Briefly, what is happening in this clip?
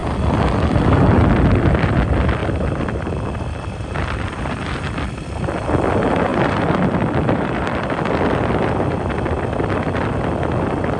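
Steady road and wind noise from a moving vehicle.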